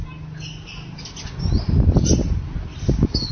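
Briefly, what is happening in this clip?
Caged konin (a small sunbird) giving quick high chirps and twitters.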